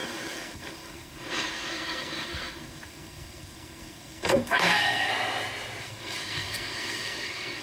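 Soft, heavy breaths, then two quick thumps against a wooden interior door about four and a half seconds in, followed by more breathing.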